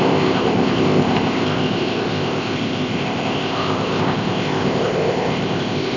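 Aprilia RSV4 RF superbike's V4 engine accelerating hard, its note climbing as the bike picks up speed, with heavy wind rush on the onboard microphone.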